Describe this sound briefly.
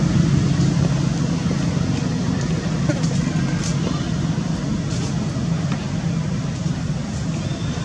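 Steady low rumble of background noise that fades slightly over time.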